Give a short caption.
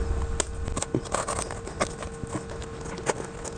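A small cardboard box being handled and opened.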